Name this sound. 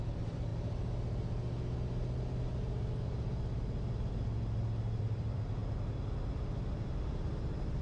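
car engine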